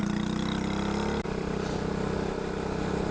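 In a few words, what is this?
motorcycle engine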